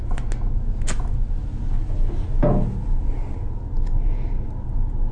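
Hands working inside a steel ammo can: a sharp click, a louder knock against the can about two and a half seconds in, then a few light ticks, over a low steady hum.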